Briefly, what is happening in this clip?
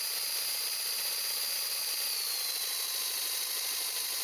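HO-scale GP-38 model locomotive's small electric motor whining steadily.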